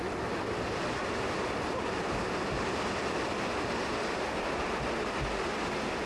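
Steady rushing of churning water and wind, with a couple of low wind buffets on the microphone in the second half.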